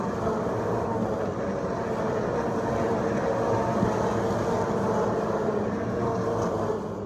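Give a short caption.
A stream of Supercars racing past one after another at full speed, their 5.0-litre V8 engines making a continuous, layered engine sound.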